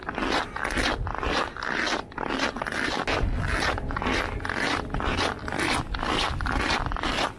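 Footsteps crunching on cold, hard-packed snow at a steady walking pace, about two steps a second, with a low rumble underneath.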